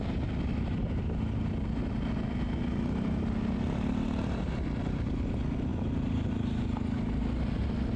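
Motorcycle engine running steadily while riding, with a constant low hum and rushing noise.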